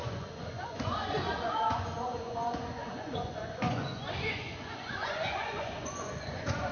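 Basketball bouncing on a hardwood gym floor as it is dribbled, the bounces echoing in the hall, over indistinct voices of players and spectators.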